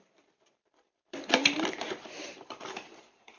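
Cardboard and paper perfume packaging being handled and opened by hand: crackling, crinkling and scraping of card. It starts about a second in after a near-quiet start and comes in spurts.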